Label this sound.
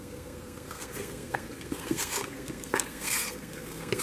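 elastic cord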